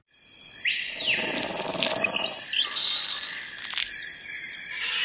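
Nature ambience fading in after a moment of silence: a steady high hiss with bird calls and chirps over it, one rising call about half a second in, and the sound growing fuller near the end.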